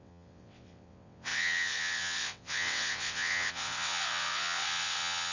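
Bill validator's motor drawing in and scanning a banknote. It makes a loud whine that starts about a second in and stops briefly a few times. Midway it dips in pitch and comes back up, then carries on.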